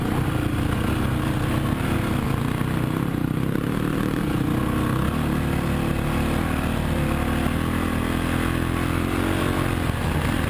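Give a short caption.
Off-road motorcycle engine running on a rough dirt trail, its pitch rising and falling with the throttle, with rattling and clatter from the bike over uneven ground.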